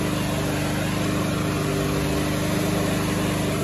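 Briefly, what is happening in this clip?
Commercial Snapper self-propelled push mower's engine running steadily while its drive is engaged, the new drive ring now pulling without slipping.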